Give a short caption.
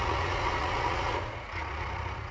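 JCB 3DX backhoe loader's diesel engine running.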